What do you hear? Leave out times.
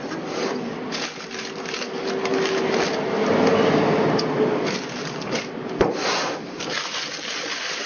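Spatula scraping thick topping batter out of a stainless steel bowl and pushing it into a plastic piping bag: continuous scraping and squelching with the bag rustling, and a couple of sharper knocks.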